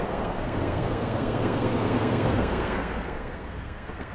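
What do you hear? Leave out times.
Road vehicles passing by, heard as two swells of engine and tyre noise.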